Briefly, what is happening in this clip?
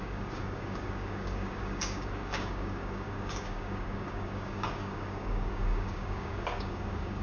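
Plastic case of an Apple MacBook power adapter being pried open with a screwdriver after heating: a string of sharp clicks and cracks as the glued seam gives.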